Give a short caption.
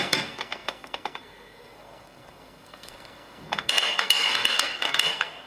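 Upturned glass ramekin knocking and clinking against a ceramic plate as it is tapped to release a baked caramel flan.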